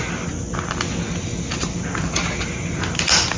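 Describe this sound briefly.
Hands tearing open a McDonald's promo pack of Pokémon trading cards and handling the cards: scattered paper rustles, tearing and small card clicks.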